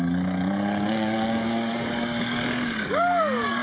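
Pickup truck engine running hard at steady revs, its pitch stepping up slightly about a second in. Near the end it gives way to a brief tone that rises and falls, then a long falling tone.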